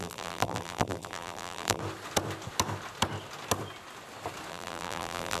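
Heavy meat cleaver chopping a raw duck into bone-in pieces on a thick wooden chopping block, about two sharp chops a second, stopping about three and a half seconds in. A couple of lighter knocks follow.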